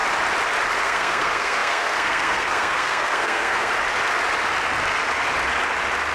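Audience applauding: steady clapping from a large seated crowd that fades out at the very end.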